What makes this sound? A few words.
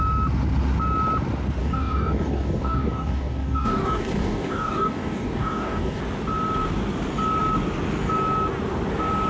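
reversing alarm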